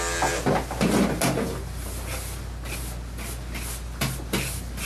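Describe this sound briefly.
Electric dog grooming clippers running with a steady buzzing hum as they clip a dog's coat.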